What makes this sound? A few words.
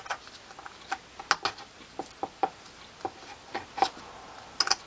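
drag washers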